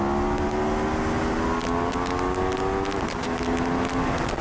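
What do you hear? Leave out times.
Aprilia RSV4 RR's 999 cc V4 engine pulling hard.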